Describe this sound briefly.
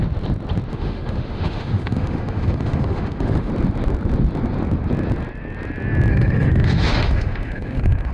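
Wind buffeting the microphone of a helmet-mounted action camera as a paraglider launches and flies fast over a snowy slope.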